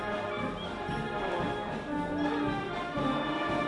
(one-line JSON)
{"title": "brass and natural fade (A.Mainenti)", "latitude": "41.04", "longitude": "-7.81", "altitude": "573", "timezone": "Europe/Berlin"}